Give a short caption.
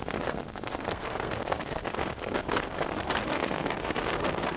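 Wind rushing over the microphone of a helmet-mounted camera while riding along a road, a steady rumbling noise with small rises and dips.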